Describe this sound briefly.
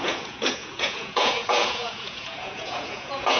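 Work at a building site: voices talking.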